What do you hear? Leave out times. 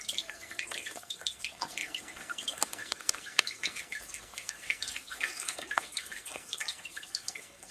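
Meltwater dripping from lake ice into shallow water: a continuous stream of many small overlapping drips.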